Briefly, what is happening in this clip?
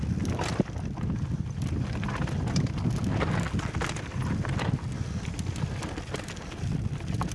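Wind buffeting a helmet-mounted camera's microphone as a mountain bike runs fast down a rocky trail, with constant rattling and clacking from the bike and tyres hitting stones.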